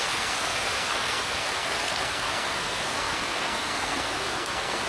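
Heavy rain pouring down: a loud, steady hiss of falling water.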